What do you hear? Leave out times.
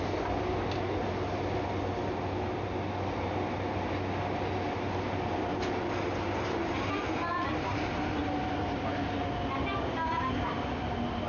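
Cabin sound of a Fukuoka City Subway 1000N series car running between stations.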